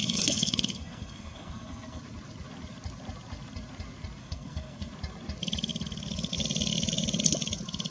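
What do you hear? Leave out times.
Male sharp-tailed grouse dancing on a lek.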